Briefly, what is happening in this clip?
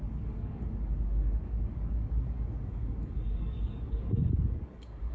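Steady low background rumble with a faint hiss.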